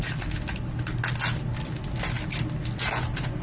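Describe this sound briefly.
Foil trading-card pack wrappers being torn open and crinkled by hand, in irregular clusters of short crackly rips, over a steady low hum.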